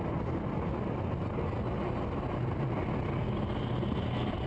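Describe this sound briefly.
Steady cabin noise of a car cruising at about 100 km/h: engine and tyre noise heard from inside the car.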